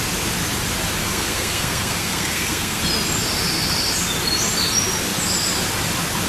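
Steady outdoor background noise with faint, high chirps of small birds calling in the distance, about two and a half seconds in until near the end.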